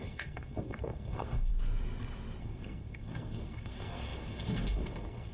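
A man sipping from an aluminium drink can and swallowing, quietly, with faint wet mouth clicks. The loudest moment is about a second in.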